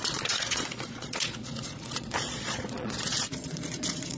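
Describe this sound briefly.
Paper and thin cardboard rustling and crinkling as they are handled, with many small clicks and taps.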